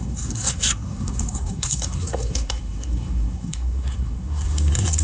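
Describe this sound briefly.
Snap-off utility knife blade shaving a bar of white soap: a quick, irregular run of crisp scraping crunches as curls and crumbs peel off, over a low rumble.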